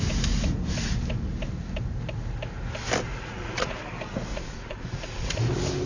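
Car cabin noise while driving, with a turn signal ticking steadily about three times a second. A few sharper knocks come through, and near the end a low engine hum grows louder.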